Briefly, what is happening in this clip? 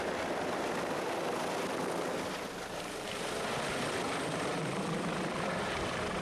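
Airbus H145 twin-turbine helicopter approaching low overhead and descending to land, with continuous main-rotor and turbine noise.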